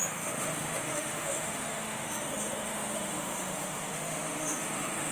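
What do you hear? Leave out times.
John Deere riding lawn mower engine running under load as it tows a person on a sled.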